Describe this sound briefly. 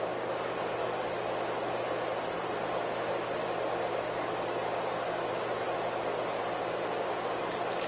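Electric potter's wheel spinning steadily with a low hum, while wet hands work the clay wall of the pot, giving a soft, wet squishing.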